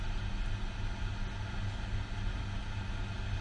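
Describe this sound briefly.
Steady engine drone heard from inside a moving vehicle's cabin, a constant low hum with fixed tones over it.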